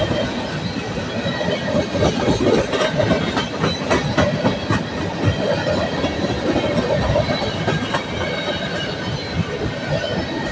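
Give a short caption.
A freight train's tank cars rolling past with a continuous rumble and clatter.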